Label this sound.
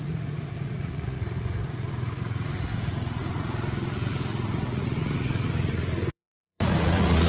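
vehicle engine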